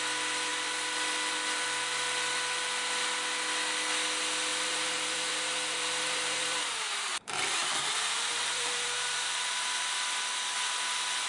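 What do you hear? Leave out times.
Electric drill running at speed, its bit boring into a smartphone's cracked glass screen.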